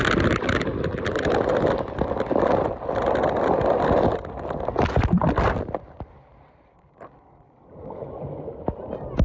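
Water rushing and splashing around a phone camera riding down a water slide, with sharp splashes as it plunges into the pool around four to five seconds in. The sound then drops almost to silence for about two seconds before faint water sounds return.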